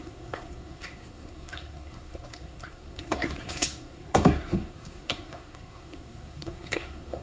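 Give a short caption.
Silicone spatula stirring fluffy slime in a glass dish: faint sticky squishing and crackling.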